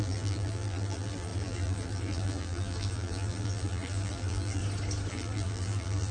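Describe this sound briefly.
Aquarium pump and filter running: a steady low hum with water trickling and faint scattered bubbling ticks.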